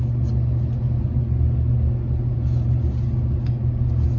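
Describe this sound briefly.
A steady low hum.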